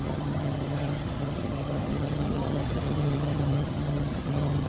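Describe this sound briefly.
WAP7 electric locomotive hauling a passenger train, running slowly alongside a platform with a steady low hum.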